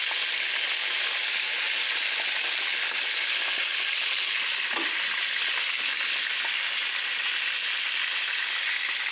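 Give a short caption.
Unfloured, seasoned chicken wings frying in hot oil in a pan.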